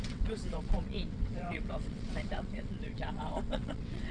Norway, Oslo, Gardermoen, airport, Flytoget, train, binaural